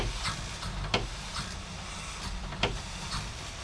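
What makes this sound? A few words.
steam pump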